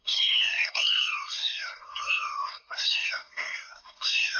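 Cats meowing: a quick series of about eight high-pitched meows, each rising then falling in pitch, some overlapping.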